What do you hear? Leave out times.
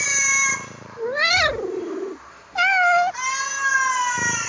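Kittens meowing repeatedly, about eight high-pitched calls that rise and fall in pitch, some overlapping as if more than one kitten is calling at once.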